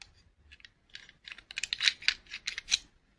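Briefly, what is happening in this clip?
Small plastic dolls and their clip-on plastic dresses handled in a bowl: repeated bursts of rattling and clicking, some of them fast, even runs of sharp clicks, with short quiet gaps between.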